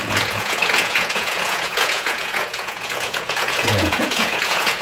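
Ice cubes rattling hard and fast inside a metal cocktail shaker being shaken vigorously to chill and mix a margarita.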